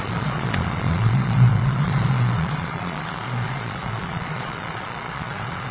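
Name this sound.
hum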